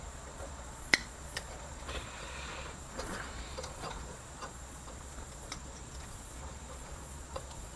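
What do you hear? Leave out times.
Hand tools being handled on a garage floor: a few sharp, light metallic clinks of steel spanners.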